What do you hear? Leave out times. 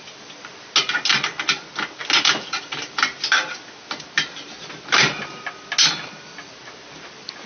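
Clicks and knocks of an EIKI Slim Line 16 mm film projector being set up by hand, as its reel arm is swung up and a large reel is fitted.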